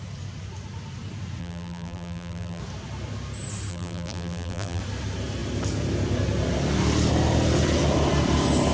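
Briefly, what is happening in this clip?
Motor vehicle engine going past.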